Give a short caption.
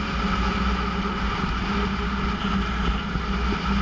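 2006 Yamaha YZF-R1's inline-four engine with a Yoshimura titanium exhaust, running at road speed under a heavy rush of wind.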